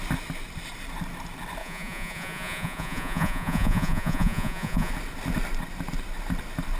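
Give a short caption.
Edges scraping and chattering over packed, groomed snow on a steady downhill run, with wind rushing over a helmet-mounted action camera's microphone.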